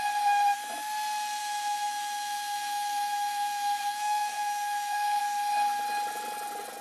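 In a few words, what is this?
orbital sander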